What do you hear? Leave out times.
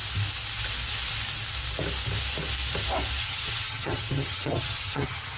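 Vegetables sizzling as they are stir-fried in a nonstick frying pan, a steady hiss broken by several sharp knocks in small clusters.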